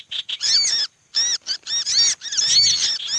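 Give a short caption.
Bird-lure recording of small songbirds: a busy, unbroken mix of rapid high chirps and harsh chattering, blending a kehicap (black-naped monarch) distress call with noisy sogok ontong and sirtu chatter, made to draw small birds down.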